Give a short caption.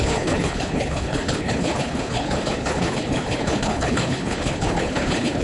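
An R188 7 subway train runs past on the elevated steel structure and away.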